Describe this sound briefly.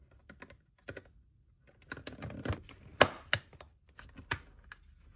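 Snap Circuits parts being pressed onto the base grid: a run of sharp plastic-and-metal snap clicks.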